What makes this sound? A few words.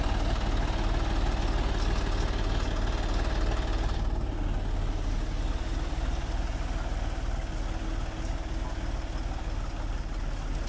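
tractor engine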